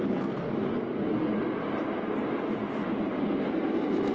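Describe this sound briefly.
Jet noise from a Sukhoi Su-35 fighter's twin turbofan engines as the aircraft manoeuvres overhead.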